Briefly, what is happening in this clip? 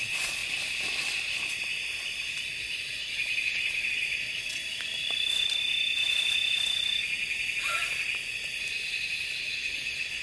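Dense chorus of night insects in tropical forest: a steady shrill chirring.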